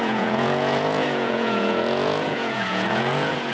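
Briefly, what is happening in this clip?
Dodge Charger doing donuts.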